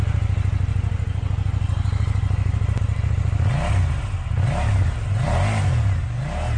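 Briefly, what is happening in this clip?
KTM 790 Duke's 799 cc parallel-twin engine idling steadily.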